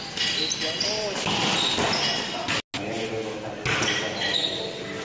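A volleyball being struck by players' hands and forearms during a rally: a handful of sharp smacks, one to two seconds apart, each trailing off in a short echo. Players' voices call out between the hits.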